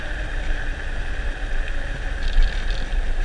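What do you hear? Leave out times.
Wind buffeting the microphone of a moving Rad Runner Plus electric bike, with the steady high whine of its geared rear hub motor under power.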